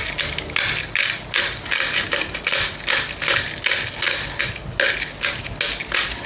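Glass pepper grinder being twisted by hand, its grinding top cracking peppercorns in a steady run of sharp clicks, about two to three a second.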